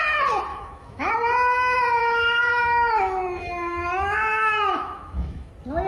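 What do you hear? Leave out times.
A cat yowling (caterwauling).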